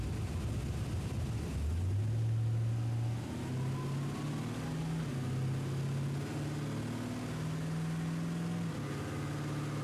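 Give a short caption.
Twin-turbocharged 5.3-litre LS V8 in a Chevy S10 making a pull under load on a chassis dyno. The engine starts low.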